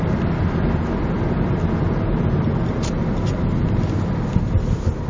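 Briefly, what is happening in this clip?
Steady engine and tyre drone heard from inside a moving car's cabin, a low, even rumble with a faint hum on top.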